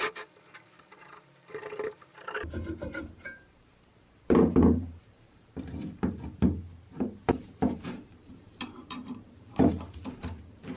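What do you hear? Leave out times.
Rusty steel parts of a manual rack-and-pinion arbor press being unbolted and handled: scattered metallic clinks and knocks.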